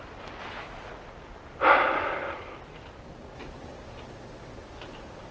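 A single short breathy sigh about two seconds in, fading out over half a second, then a quiet stretch with a few faint ticks.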